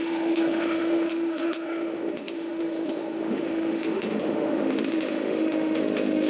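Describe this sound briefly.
A small wood fire under a wok crackles with sharp, irregular clicks while cassava leaves are stirred in the pan with a stick.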